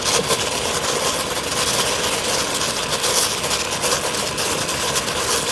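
Water boiling steadily in a steamer pot under a basket of pumpkin leaves: an even bubbling hiss with fine crackle.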